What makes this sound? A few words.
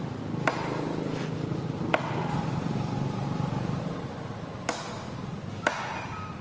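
knock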